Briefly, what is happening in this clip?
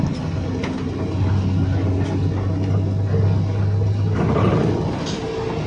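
A coach's engine and road noise heard from inside the cabin as a low steady drone.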